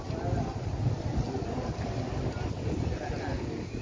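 Wind buffeting the microphone outdoors, a low, uneven rumble, with faint voices in the background.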